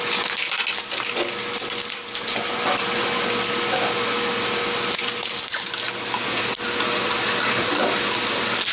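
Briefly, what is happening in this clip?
Felt-tip marker dabbing short marks onto the side of a concrete beam against a tape measure: a string of small, irregular taps and scratches.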